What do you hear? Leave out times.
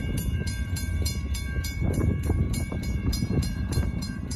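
Railroad grade-crossing bell dinging in a rapid, even rhythm, the crossing signals warning of an approaching train, over a heavy low rumble of wind buffeting the microphone.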